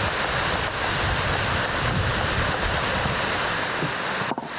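Wind buffeting the microphone: a loud, steady rush of noise with heavy low rumble. It drops out briefly near the end and carries on a little quieter.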